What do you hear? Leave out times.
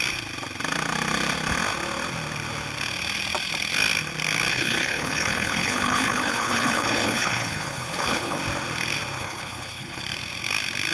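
Four-stroke 450cc motocross bike engines riding a dirt track, the revs rising and falling again and again as the throttle is opened and shut.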